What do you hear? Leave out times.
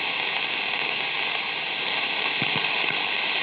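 Static from a National Panasonic 2-in-1 radio cassette player's speaker while the band is switched and the dial tuned between stations.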